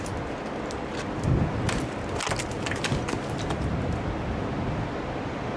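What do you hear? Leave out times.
Ice axes being swung into waterfall ice.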